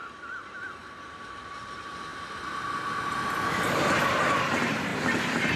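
WAP-4 electric locomotive hauling an express train, approaching at high speed and passing close by. It grows from a distant rumble into a loud rush of wheels on rail, with clickety-clack from the coaches as they go past near the end.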